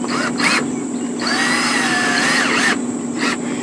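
Cordless drill in low gear driving a deck screw straight through a steel joist hanger into a wooden floor joist. It gives a short spin-up with a rising whine about half a second in, then runs steadily for about a second and a half, then gives a brief final blip near the end.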